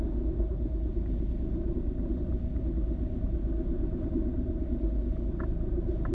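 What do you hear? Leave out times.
Tour boat under way with a steady low rumble from its engine and the moving water.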